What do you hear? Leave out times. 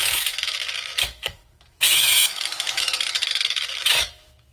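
Angle grinder wheel grinding into the steel pin of a worn car door hinge, in about ten short bursts of high grinding noise with pauses between: the head of the worn hinge pin is being ground off so the pin can be knocked out.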